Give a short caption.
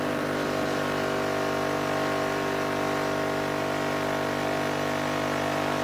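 Forged roller small-block Chevrolet V8 of a 1985 IMSA Trans-Am Buick Somerset race car, heard from inside the cockpit, running hard at high revs on track.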